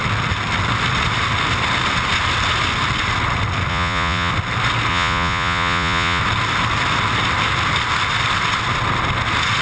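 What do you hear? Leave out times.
Loud, steady freefall wind rushing over a skydiver's helmet-mounted camera microphone.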